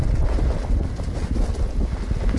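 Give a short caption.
Steady wind buffeting the microphone of a camera on a fast-moving e-mountain bike, over the rumble of its tyres rolling on a dirt and gravel trail.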